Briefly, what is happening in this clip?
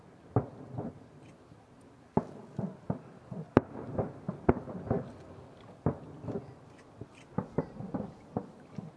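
Starmine fireworks bursting.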